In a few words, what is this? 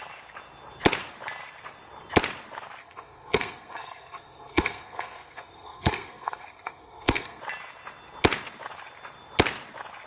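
gunshot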